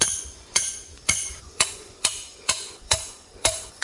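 Hammer striking a twisted steel trap stake, driving it into the ground: eight sharp, ringing metal blows at about two a second.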